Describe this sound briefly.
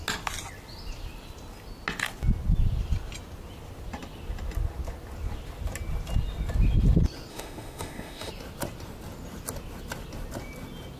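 Scattered clinks and taps of a metal spoon and dishes being handled, with a few sharp clicks and several low thuds.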